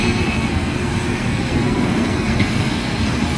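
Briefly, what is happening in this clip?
Large lathe turning a brass bushing while a boring bar cuts an oil groove inside its bore: the machine runs steadily, and a high metallic squeal from the cut comes and goes in stretches.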